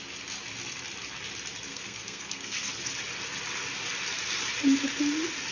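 Spring rolls deep-frying in hot oil in a shallow pan: a steady sizzling hiss of bubbling oil. There is a short pitched sound about four and a half seconds in.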